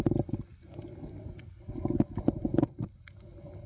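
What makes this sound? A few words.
underwater water movement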